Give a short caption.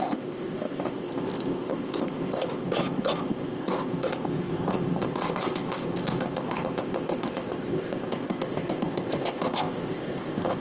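Chef's knife chopping cherry tomatoes and green onions on a hard cutting board.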